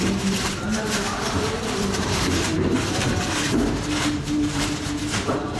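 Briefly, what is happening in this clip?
Plastic packaging rustling and crackling as plastic-wrapped scarves are handled and stacked, with a few sharp crackles.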